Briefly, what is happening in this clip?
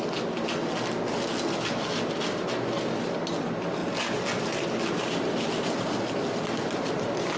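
A serrated knife sawing through crisp, flaky pastry, giving many short, irregular crunches and crackles over a steady background noise.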